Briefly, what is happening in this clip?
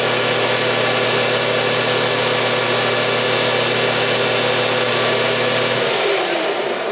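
Metal lathe switched on and running steadily, a hum with a steady whine, while a hand file is drawn across the spinning 12L14 steel workpiece.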